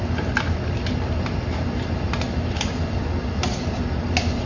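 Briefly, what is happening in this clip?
Utensil scraping diced cooked meats out of a bowl into a stockpot of beans: scattered light scrapes and clicks.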